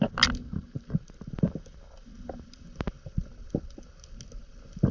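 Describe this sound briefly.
Underwater ambience picked up by a camera in a waterproof housing: a muffled low rumble of moving water with many irregular sharp clicks and knocks.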